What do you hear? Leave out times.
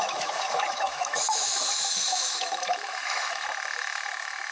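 Muffled underwater ambience heard through a submerged camera: a steady crackling hiss of water and bubbles that swells and fades, with a few short, brighter hisses.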